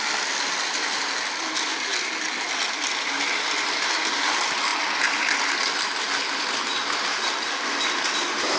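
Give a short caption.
Motorized toy train running on blue plastic track: a steady whirring rattle from its small motor and wheels, with a couple of short clicks.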